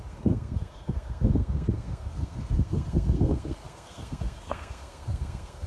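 Wind buffeting the microphone of a handheld phone outdoors: an uneven low rumble in gusts, stronger for the first few seconds and easing off about four seconds in.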